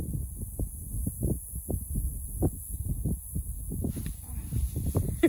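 Wind buffeting the microphone, a steady low rumble with irregular soft rustles, and a short laugh right at the end.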